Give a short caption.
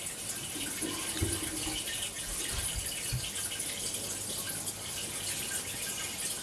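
Steady water sound of an aquarium, trickling and dripping, played through a television's speakers, with a low steady hum beneath.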